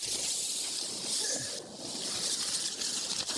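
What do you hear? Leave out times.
A mountain creek rushing in a steady loud hiss. Nylon tarp fabric rustles now and then as it is pulled back over a hammock.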